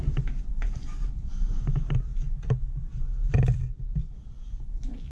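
Butchering a hanging deer with a fillet knife: close handling and rustling with a steady low rumble, and scattered clicks and knocks, the loudest about three and a half seconds in.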